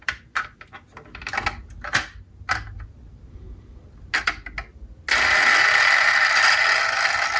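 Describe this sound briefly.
Small clicks and taps of a diecast model car being handled, its opening doors and hood moving.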